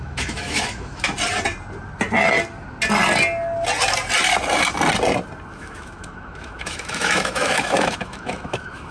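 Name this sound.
shovel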